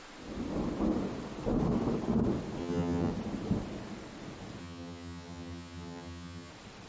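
A roll of thunder over steady rain. The rumble builds about half a second in, is loudest a second or so later, then fades out over the next few seconds, with a last faint swell. The hiss of rain carries on under it.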